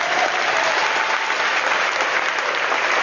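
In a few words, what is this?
applause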